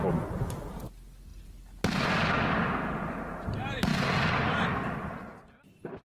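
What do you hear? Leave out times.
Mortar fire.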